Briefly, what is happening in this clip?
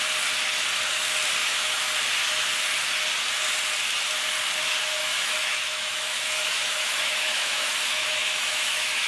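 HO scale double-stack container cars rolling along model track: a steady rushing hiss of metal wheels on rails, with a faint steady hum underneath.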